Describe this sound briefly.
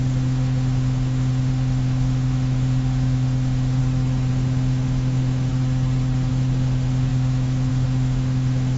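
Steady low electrical hum with a faint hiss: the noise floor of an old tape recording with no programme on it.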